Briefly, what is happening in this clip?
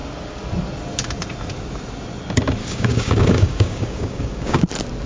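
Wood-panelled fridge door clicking open and a plastic crisper drawer being pulled out, with several sharp clicks and low rattling knocks from the handling over a steady background noise.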